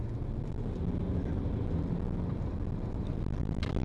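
Steady low rumble of a vehicle on the move, engine and road noise, with a couple of sharp clicks near the end.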